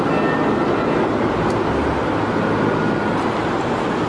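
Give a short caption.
Steady rushing background noise, about as loud as the speech around it, with no distinct events.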